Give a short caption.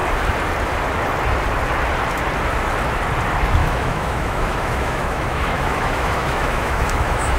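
Steady wash of choppy harbour water, small wind-driven waves lapping and splashing, with a low rumble underneath.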